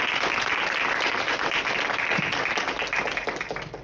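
Audience applauding, with many hands clapping at once. The clapping dies away near the end.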